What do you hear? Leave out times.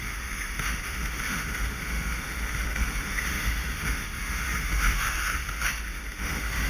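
Wind rushing over a GoPro camera's microphone with a low rumble, and the hiss of skis sliding over snow, swelling louder in a few spells through the run.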